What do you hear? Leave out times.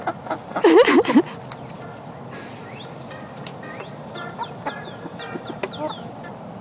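Chickens clucking.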